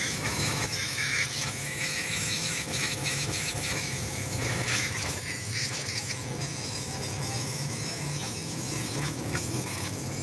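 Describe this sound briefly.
High-pressure washer jet hissing steadily as it blasts dried cement off a metal trolley frame, with water spattering off the metal and a faint steady tone under the hiss.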